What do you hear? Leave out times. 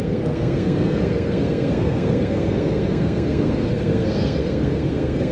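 Steady engine and airflow noise inside the cabin of an Embraer 195 twin-turbofan airliner, an even low rumble and hiss with no break.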